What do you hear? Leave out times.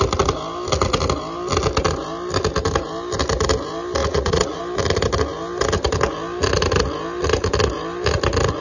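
Infiniti G37 coupe's V6 being revved in quick repeated throttle blips from the exhaust, with sharp pops and crackles between blips.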